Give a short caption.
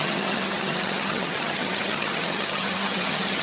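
Vehicles driving through floodwater on a road, tyres swishing through the water over a steady rush.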